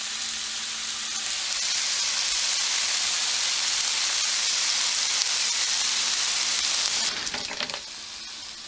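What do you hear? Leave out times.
Chicken, vegetables and tofu sizzling in a hot skillet.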